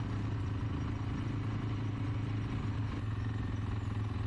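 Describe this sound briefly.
ATV engine running steadily under way, heard close up from the quad bike itself.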